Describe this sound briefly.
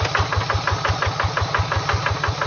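Single-cylinder diesel engine of a two-wheel hand tractor being started.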